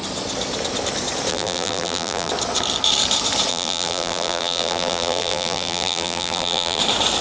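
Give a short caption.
Wagons of a G-scale garden train rolling over the rails behind a Roundhouse Fowler live-steam model locomotive.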